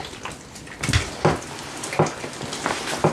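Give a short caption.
A nine-week-old puppy chewing a raw chicken wing.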